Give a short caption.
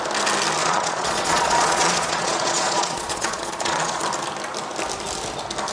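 Snack bags crinkling as nuts and pretzel sticks are poured out.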